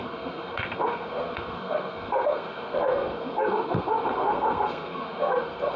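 A dog barking over and over in short barks, with a few sharp clicks mixed in.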